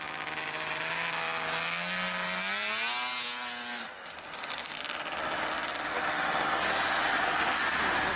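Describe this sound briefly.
The 200cc engine of a mini snowmobile running under throttle.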